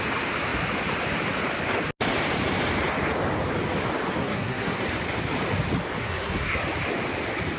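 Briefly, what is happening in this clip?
Steady rushing of river water pouring over a wide waterfall and its stepped cascades.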